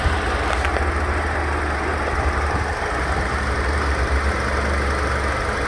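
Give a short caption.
Kia Soul's four-cylinder engine idling steadily.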